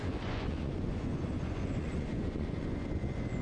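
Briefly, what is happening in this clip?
Motorcycle riding along a road: a steady rush of wind and road noise with the engine running underneath and a faint high whine.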